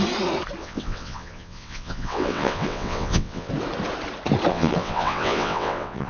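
Splashing and sloshing of shallow river water as men wade around a stranded bass boat and heave it over a log, with a few sharp knocks, the loudest about three seconds in.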